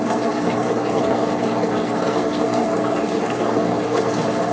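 Steady background noise: a low hum made of several steady tones over an even hiss, with no events or changes.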